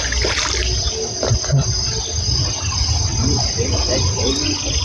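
Insects chirring steadily in the background, a constant high-pitched trill, with a few short soft knocks near the start and around one and a half seconds in.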